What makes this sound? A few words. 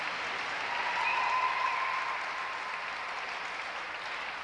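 audience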